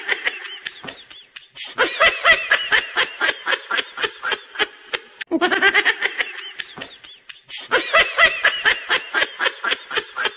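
Laughter in quick, rhythmic peals, with a stretch of about six seconds playing twice over, as a looped laugh clip does.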